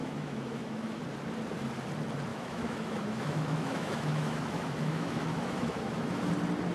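Twin outboard engines of an Invincible 35 catamaran running at speed through choppy water: a steady engine hum under the rush of waves and spray.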